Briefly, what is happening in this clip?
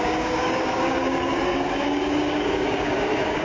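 Kintetsu electric train running past along an underground station platform: a steady rumble of wheels and car bodies.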